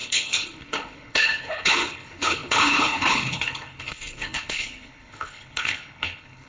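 Aluminium pressure cooker being closed with its lid and set on the gas burner: a run of metal clanks, clinks and a short scrape, stopping about six seconds in.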